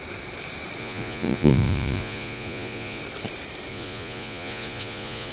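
Battered leek strands frying in hot oil in a wire deep-fry basket: a steady sizzle with scattered small crackles. About one and a half seconds in, a man's voice makes a brief sound that falls in pitch.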